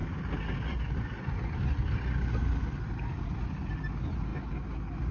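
Diesel engines of heavy machinery (mobile crane, excavator) running with a steady low rumble.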